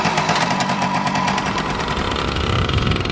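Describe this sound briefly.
Vintage Kawasaki two-stroke single-cylinder trail bike engine being revved hard.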